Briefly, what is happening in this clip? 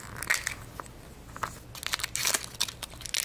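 Small hinged plastic toy backpack capsules clicking and snapping open.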